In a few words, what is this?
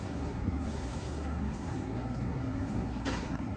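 hammer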